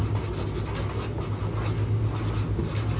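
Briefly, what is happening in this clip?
Writing by hand: a run of short, light scratching strokes, over a steady low hum.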